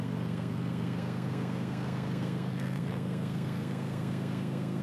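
Cruiser motorcycle engine running steadily while riding at an even speed, with no change in revs.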